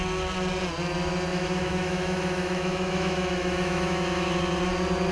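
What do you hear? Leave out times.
DJI Phantom 3 quadcopter's propellers buzzing steadily as it lifts off and hovers.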